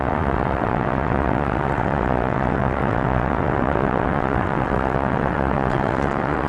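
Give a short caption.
Steady hum of distant city traffic.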